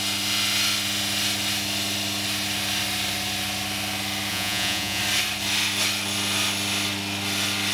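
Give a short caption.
Electric sharpening machine running with a steady hum while a chisel's edge is held against its spinning felt deburring wheel, a high hissing rub that removes the wire edge (burr) left by grinding.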